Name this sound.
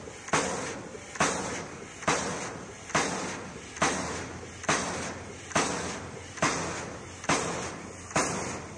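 pile driver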